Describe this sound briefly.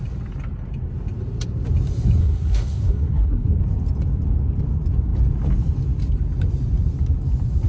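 Road noise inside a moving car's cabin.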